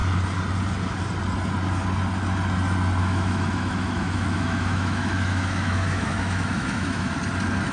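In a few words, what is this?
combine harvester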